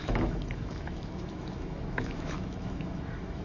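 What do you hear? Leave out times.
Spoon stirring kuah lontong, vegetables in coconut-milk gravy, in a pot: soft wet sloshing with four sharp clicks of the spoon against the pot spread through.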